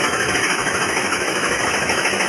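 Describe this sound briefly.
Roller coaster chain lift hauling the car up the lift hill: a steady, rapid mechanical clatter of chain and track clicks, heard from inside the car.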